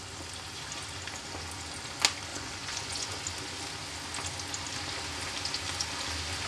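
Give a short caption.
Lachha pakoras of sliced onion in gram-flour batter frying in hot ghee, a steady sizzle with small crackles that grows a little as more batter goes in by hand.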